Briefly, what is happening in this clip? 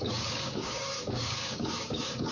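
Epson SureColor SC-P600 inkjet printer, converted for direct-to-garment printing, printing: the print-head carriage shuttles back and forth in rapid, even strokes, each with a mechanical whir.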